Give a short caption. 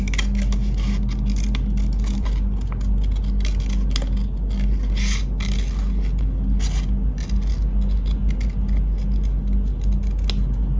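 Scissors snipping around a small paper cutout: many short, irregular cuts and paper rustle, over a steady low hum.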